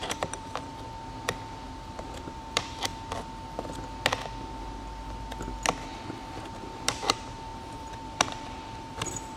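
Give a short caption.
Small metal hardware clicking and tapping as a screw and nut are fitted and tightened with a small wrench on a hydraulic joystick's cable bracket: irregular light clicks.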